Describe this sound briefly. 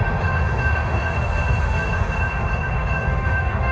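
Railroad crossing warning bells ringing without a break while the crossing gates lower, heard as a steady high ringing over a continuous low rumble.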